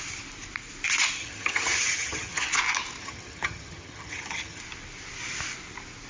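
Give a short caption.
Packaging being handled during unpacking: crinkling and rustling with small clicks and knocks.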